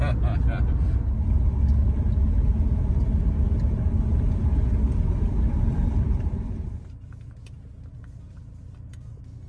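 Road and engine noise heard inside a moving vehicle's cabin: a loud, steady low rumble that drops sharply about seven seconds in to a quieter steady hum with faint scattered ticks.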